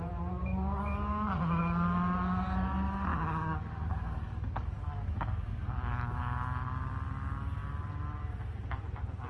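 Rally car engine at full throttle, its pitch climbing through the gears with quick upshifts about one and three seconds in, then pulling up through another gear near the end. A few sharp pops or clicks come in between.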